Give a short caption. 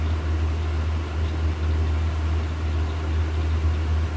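A steady low hum with a constant hiss over it, unchanging throughout, with no distinct knocks or events.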